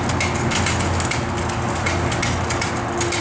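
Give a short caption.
Kick scooter's small wheels rolling over a concrete path, rattling and clicking more often as it comes closer, over a low wind rumble.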